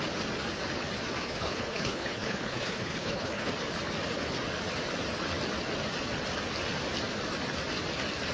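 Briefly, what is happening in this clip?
Steady gentle rain falling, an even wash of rain noise that holds unchanged throughout.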